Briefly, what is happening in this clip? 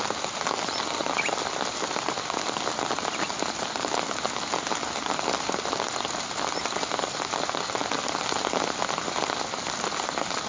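Steady rainfall, an even hiss made up of countless small, sharp drop hits.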